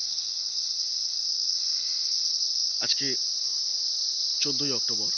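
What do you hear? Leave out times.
Steady, high-pitched insect chorus, crickets or similar, going on without a break.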